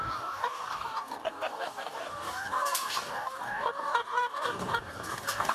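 A large flock of brown laying hens clucking and calling over one another, many short overlapping calls at once.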